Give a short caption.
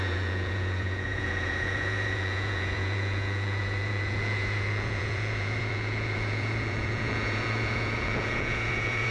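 BMW K1600 GTL's inline six-cylinder engine running under way, heard from the rider's seat over wind and road noise.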